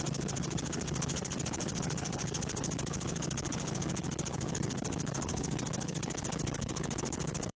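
Small helicopter heard from inside the cabin: engine and rotor running steadily in flight, with a fast, even pulsing. It cuts off suddenly just before the end.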